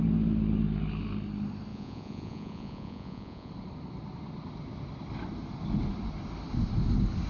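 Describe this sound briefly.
Diesel semi-tractors pulling dump trailers of snow drive past one after another, with engine drone and tyre noise on slushy pavement.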